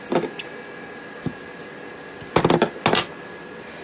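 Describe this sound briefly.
Masking tape pulled from the roll and torn off.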